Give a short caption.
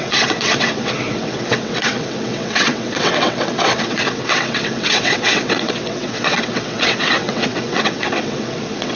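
Light, irregular clicks, taps and rubs of a clear plastic phone case and its paper insert being handled.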